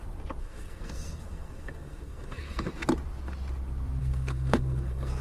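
Scattered plastic clicks and knocks as hands press in the release clips of a pickup's under-hood fuse box cover and work it loose, over a low rumble. A steady low hum comes in about three and a half seconds in.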